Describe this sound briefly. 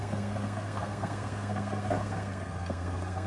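CAT D6R XL bulldozer's diesel engine running under load as it pushes through brush.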